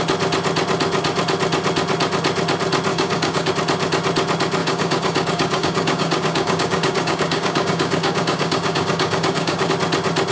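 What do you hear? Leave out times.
CNY E900 computerized embroidery machine stitching a design: a steady, rapid clatter of the needle bar with the embroidery hoop stepping along under it.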